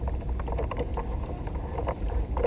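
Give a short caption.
Water lapping against a plastic fishing kayak's hull, with a steady low wind rumble on the microphone and a few short, irregular knocks.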